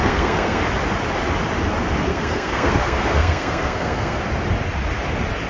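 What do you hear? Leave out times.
Wind buffeting the microphone in gusts over the steady wash of waves at the shore.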